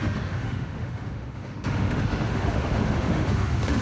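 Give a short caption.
Wind buffeting the microphone over the low rumble of a roller-coaster train running along its track, heard from a seat on the moving train.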